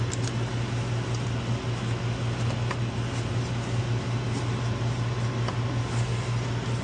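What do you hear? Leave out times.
Steady low mechanical hum, like shop ventilation or a fan, with scattered light clicks and knocks as a metal intercooler unit is handled and worked into place in the engine bay.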